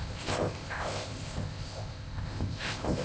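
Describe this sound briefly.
Grappling on foam mats: bodies and gi cloth shifting, rustling and thudding irregularly.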